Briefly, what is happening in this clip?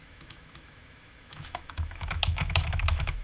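Typing on a computer keyboard: rapid keystroke clicks in several spells, separated by short pauses.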